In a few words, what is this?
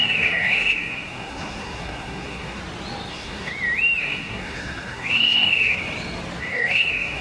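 laughingthrush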